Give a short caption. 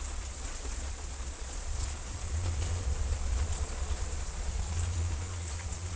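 Steady patter of rain.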